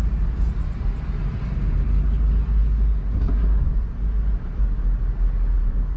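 Steady low rumble of a car driving in traffic, heard from inside the cabin, with road and engine noise.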